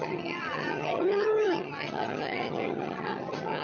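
Several people chattering at once in a large, echoing room, with one voice calling out a loud drawn-out note that rises and falls about one and a half seconds in.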